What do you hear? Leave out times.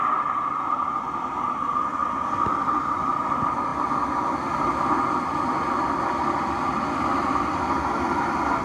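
Burner of a home-built drum furnace firing steadily: a loud, even rush of flame and forced air with a constant high hum, while the furnace melts bronze and brass in the crucible.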